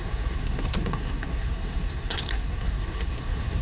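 Screwdriver backing off a Tikka T3 Hunter's action screws half a turn from under the stock: a few small clicks, one about a second in and a quick cluster near the middle, over a low steady hum.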